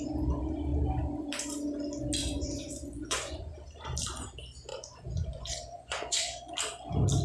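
Close-miked wet mouth sounds of a person eating chicken in green masala by hand: lip smacks, sucking and chewing, heard as a string of short wet clicks and squishes that come more often after the first few seconds.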